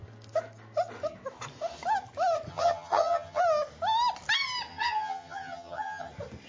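Four-week-old puppy whimpering in a run of short, high, arched cries, about three a second, rising in pitch and loudness midway before easing off near the end.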